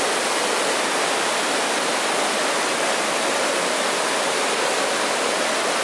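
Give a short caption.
Mountain stream pouring over small stepped weirs and rushing through a rocky bed: a loud, steady water rush.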